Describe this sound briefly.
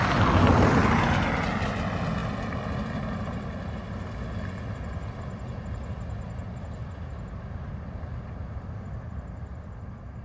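Motor traffic passing on a road: a steady rush.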